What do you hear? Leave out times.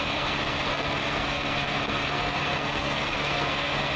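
Honda RS150R's single-cylinder engine running steadily at high revs, about 8,000 rpm at a 110 km/h cruise.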